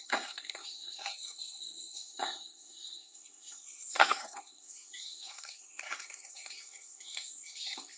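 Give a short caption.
Insects droning steadily in the forest, with irregular splashes, knocks and scrapes of hands and a knife working fish in shallow river water; two sharper knocks stand out.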